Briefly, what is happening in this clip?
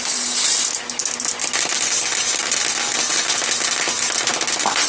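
High-voltage arc from a flyback transformer driven by a ZVS driver pushed toward 60 volts: a continuous crackling hiss made of dense rapid snaps.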